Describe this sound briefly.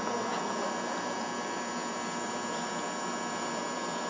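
Steady electrical hum made of several constant tones over faint room noise.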